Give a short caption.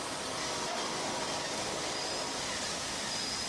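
A steady, unbroken rushing noise.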